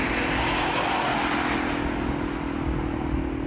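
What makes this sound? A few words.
siren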